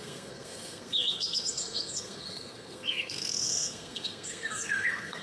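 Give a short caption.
Several songbirds singing, with overlapping short chirping phrases from different birds. A few phrases slide down in pitch. A faint steady background hiss runs underneath.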